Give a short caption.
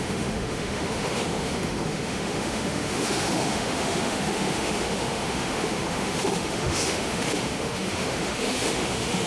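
Steady rush of river water with several splashes.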